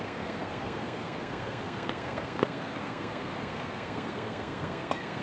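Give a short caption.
Steady rush of a mountain stream. A few sharp clicks are scattered through it.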